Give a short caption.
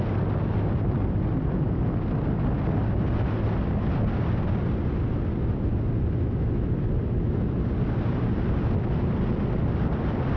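Steady wind rush on the camera microphone of a motorcycle being ridden along a highway, with the engine running underneath.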